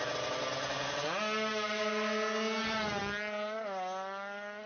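Drag-racing motorcycle engines revving at the start line. About one and a half seconds in, one launches: its pitch sweeps sharply up and holds high, with a brief dip and rise, then fades as the bike pulls away. The sound cuts off abruptly near the end.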